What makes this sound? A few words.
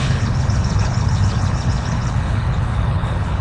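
sword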